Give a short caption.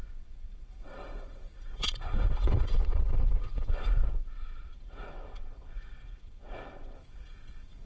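A person breathing hard in short, regular breaths close to the microphone.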